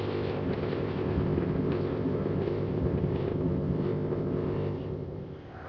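Jet engines of a rear-engined twin-jet airliner at takeoff power during lift-off and climb-out, a loud, steady, rumbling noise that fades about five seconds in as the aircraft pulls away.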